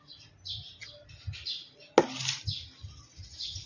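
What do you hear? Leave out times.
Hands grabbing and holding a tokay gecko.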